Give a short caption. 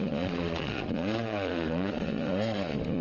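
Gas Gas EC300 single-cylinder two-stroke enduro engine revving up and down over and over under load as the rider works the throttle up a rough trail.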